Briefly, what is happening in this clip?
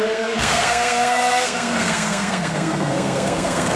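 Race car engines accelerating hard up a hill climb course, each engine's pitch climbing through the revs and dropping back at every upshift.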